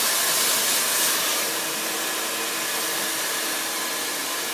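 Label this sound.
hair dryer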